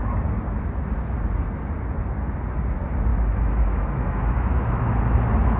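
Potter's wheel spinning with a steady low hum and rumble while wet clay is coned up and pressed down on it, the centering stage of throwing.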